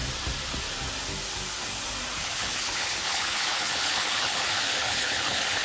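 Steady whirring hiss of N-gauge model trains running on the layout's track. It grows slightly louder for a few seconds as a Shinkansen set runs by, then drops back near the end.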